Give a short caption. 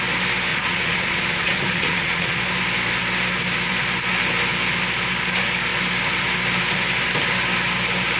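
Saltwater aquarium water circulating: a steady rush of moving, bubbling water with a low, even pump hum underneath.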